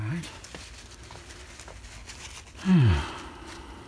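A man's voice making two short, wordless vocal sounds that fall in pitch, one at the start and a louder one about three seconds in, with a few faint clicks between them.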